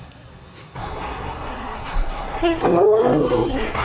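A bull terrier whining in one long, drawn-out moan that rises and falls, starting about two and a half seconds in.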